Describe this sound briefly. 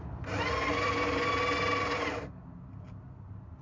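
Breville Smart Grinder BCG820's conical burr grinder running briefly, grinding coffee beans into a cup.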